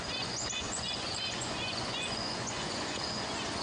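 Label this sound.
chirping animal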